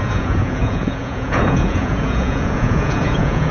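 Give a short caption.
Forklift engines running as the forklifts move over a ship's steel loading ramp.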